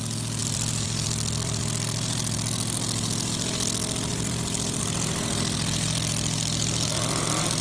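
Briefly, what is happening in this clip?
Supercharged dragster engine running at a steady idle, close by.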